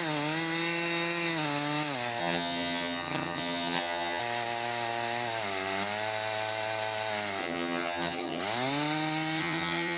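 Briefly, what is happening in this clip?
Husqvarna two-stroke chainsaw at full throttle ripping lengthwise along the grain of a large log.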